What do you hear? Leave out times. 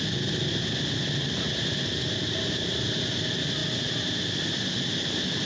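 A steady chorus of insects: an even, high-pitched buzz that does not let up.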